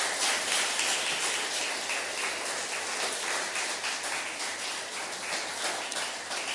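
Audience applauding: a dense patter of many hands that breaks out at once and eases slightly toward the end.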